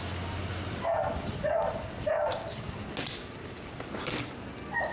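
A dog barking: three short barks about half a second apart starting about a second in, then another near the end. Two sharp knocks come between them, about three and four seconds in.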